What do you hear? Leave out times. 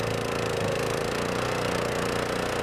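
Mud Buddy longtail mud motor on a canoe running steadily at high throttle, pushing the boat through water only an inch or two deep.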